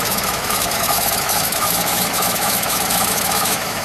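1934 Buick Model 66C's straight-eight engine idling steadily.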